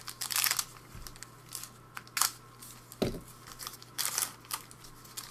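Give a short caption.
Football trading cards and their pack wrapper handled in gloved hands: irregular rustling, crinkling and soft card clicks and slaps.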